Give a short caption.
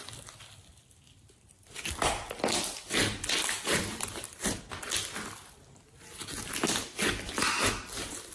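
Hands squishing, stretching and pressing a lump of thick slime, making wet crackling and popping squelches.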